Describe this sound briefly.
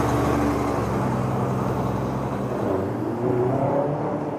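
City street traffic.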